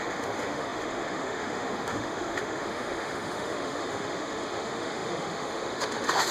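Fast-flowing river water rushing steadily. Near the end a hooked steelhead splashes and thrashes at the surface, briefly louder than the current.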